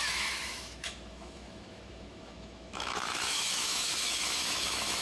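Small electric drill fitted with a very small bit, drilling out a stuck watch-link screw. It whirs briefly and dies away, a click follows about a second in, and then it runs steadily from about three seconds in.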